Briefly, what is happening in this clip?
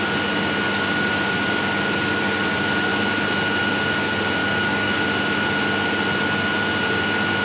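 Steady machine hum with a constant high-pitched whine over it.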